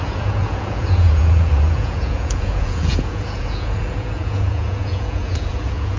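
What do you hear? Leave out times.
A low, uneven outdoor rumble that swells and eases in patches, with a few faint ticks and rustles as fingers work through chili plant foliage, picking the peppers.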